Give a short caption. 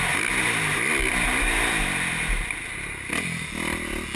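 KTM motocross bike engine at racing pace, revving up hard and shifting through the gears.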